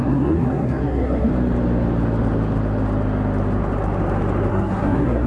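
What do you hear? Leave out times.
Twin-cylinder adventure motorcycle engine under way on the road.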